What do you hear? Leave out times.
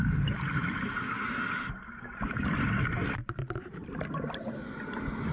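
Scuba diver breathing through a regulator underwater.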